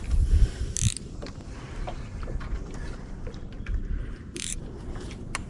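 Spinning fishing reel clicking and ratcheting as its drag is turned up and the reel is handled, with two short hisses, about half a second in and again later.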